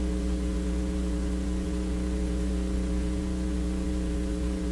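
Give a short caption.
Steady electrical mains hum: a low buzz of several fixed tones over a faint hiss, unchanging.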